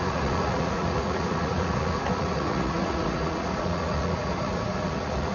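Gas burner of a raku kiln firing: a steady rushing noise with a low rumble.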